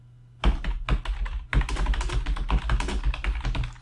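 Typing on a computer keyboard: a quick run of key clicks that starts about half a second in, with a short pause near the middle.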